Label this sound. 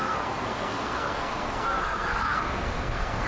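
bird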